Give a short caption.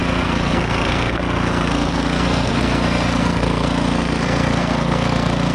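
Gas-engined tracked two-stage snowblower running steadily at working speed.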